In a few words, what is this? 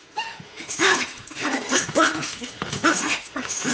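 dog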